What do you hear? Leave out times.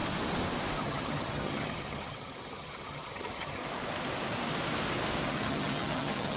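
Heavy storm surf breaking on the shore.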